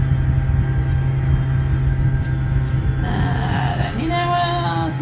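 A steady low drone throughout. About three seconds in, a person's voice comes in over it with a few drawn-out, pitched, hummed notes.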